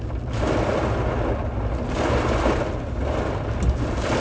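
Tornado winds buffeting a pickup truck, heard from inside the cab: a steady low rumble under swells of rushing wind, with a stronger gust near the end.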